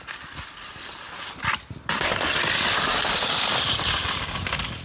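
Ski jumper landing: the skis hit the snow with a sharp slap about two seconds in, then hiss over the snow, swelling and fading as they run out.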